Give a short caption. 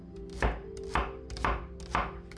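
Chef's knife slicing celery stalks on a wooden cutting board: a single chop.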